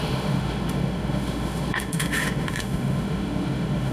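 A trading card being handled and slipped into a rigid clear plastic toploader: one sharp plastic click about two seconds in, then a few faint taps, over a steady low hum.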